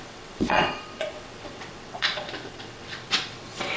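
Kitchenware being handled on a counter: one sharp clink with a brief glassy ring about a second in, then a few softer taps and knocks.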